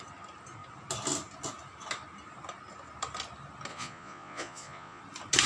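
Scattered plastic clicks and knocks from an electric hand mixer being handled as its beaters are fitted, with a louder clatter near the end. A faint steady high tone hums underneath.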